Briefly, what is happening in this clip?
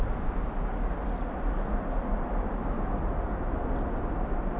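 Boeing 777F freighter's jet engines at takeoff power: a steady, loud rumble of jet noise with a faint steady whine.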